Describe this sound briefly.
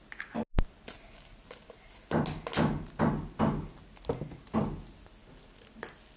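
Handling noise of plastic surprise-egg shells and cellophane candy wrappers: scattered short rustles and light knocks.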